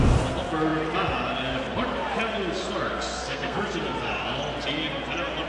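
A broadcast graphic transition sting, a swish with a low boom, right at the start, followed by the sound of a basketball arena: a crowd's many voices.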